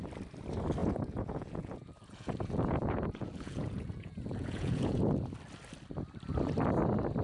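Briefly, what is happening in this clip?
Wind buffeting a phone microphone in uneven surges, over shallow seawater sloshing and lapping.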